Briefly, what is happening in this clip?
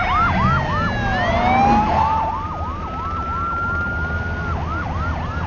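Several police car sirens going at once, their slow rising-and-falling wails overlapping, with repeated bursts of fast yelping sweeps, over a low rumble.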